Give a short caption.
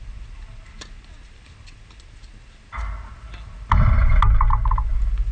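Tennis ball bouncing on a hard court.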